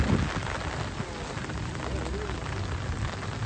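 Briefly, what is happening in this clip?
Steady rain falling on wet pavement.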